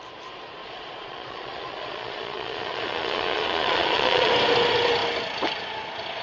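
Pair of coupled ZSSK Cargo diesel locomotives running light, engine and running gear getting louder as they approach and pass, with a steady engine hum at their loudest about four to five seconds in. A single sharp click comes just before six seconds.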